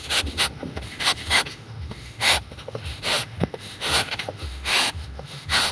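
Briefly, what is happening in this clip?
Machete blade shaving the husk off a young green coconut.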